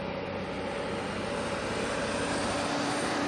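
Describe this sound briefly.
A motor vehicle passing on the street.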